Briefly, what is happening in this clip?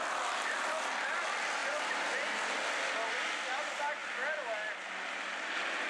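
A pack of hobby stock race cars running on a dirt oval, their engines revving and easing as they go through the turns and down the straights, the pitch wavering up and down.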